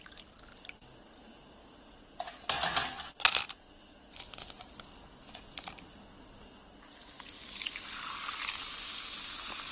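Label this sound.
pouring liquid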